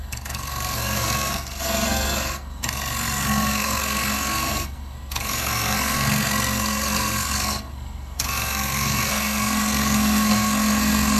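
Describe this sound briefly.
Wood lathe spinning an ash bowl blank while a carbide turning tool cuts into it: a loud, rough cutting and scraping over the steady hum of the lathe. The sound breaks off briefly several times.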